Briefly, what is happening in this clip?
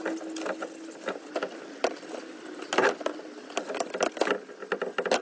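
Metal clinking, tapping and rag rubbing from a bare bicycle wheel being handled and wiped clean, with a quick run of sharp clicks.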